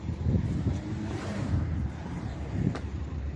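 Muffled street traffic and rumbling handling noise picked up by a phone camera left recording while it is carried, with a short knock about three seconds in.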